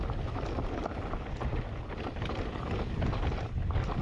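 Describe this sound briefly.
Wind buffeting a GoPro microphone during a fast mountain-bike descent, a steady low rumble. Tyres run over rough trail, with scattered knocks and rattles from the bike throughout.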